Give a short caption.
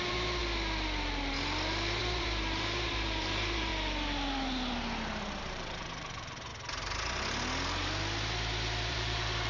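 Swaraj 963 FE tractor's diesel engine idling steadily.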